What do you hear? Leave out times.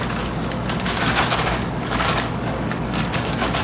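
Crinkly packaging rustling and crackling in several irregular bursts as it is handled.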